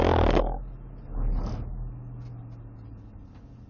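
Patrol car's tyres running onto the highway shoulder: two loud rumbling bursts, the first at the start and the second about a second later. Then steady road noise that slowly fades.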